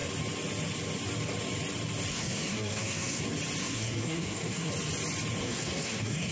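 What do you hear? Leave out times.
Automatic V-fold facial tissue production line running: a steady mechanical whir and clatter from the folding, cutting and conveying machinery, with a faint steady hum.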